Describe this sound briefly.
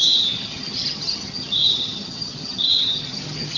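Wild bird and insect sounds.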